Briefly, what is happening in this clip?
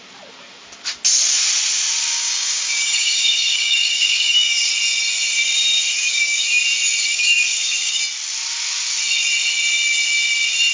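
Angle grinder with a cut-off disc slicing through the steel shell of an empty propane tank: a steady, loud, high grinding whine.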